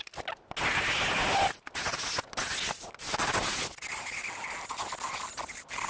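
Power tools working a wooden board: a drill boring through it and a jigsaw cutting. The sound comes in short snippets that stop and start abruptly, and runs steadier and quieter near the end.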